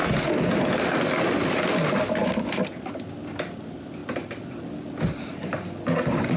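Cardboard box and plastic childproof scissors being handled: a dense run of scraping and rapid clicks, dropping about two and a half seconds in to quieter scattered clicks and rustles, then picking up again near the end.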